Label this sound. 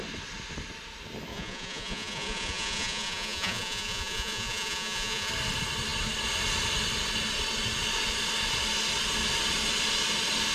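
steam locomotive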